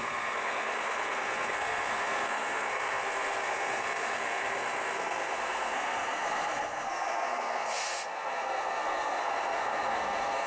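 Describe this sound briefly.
Simulated diesel truck engine from the RC Mack dump truck's sound module.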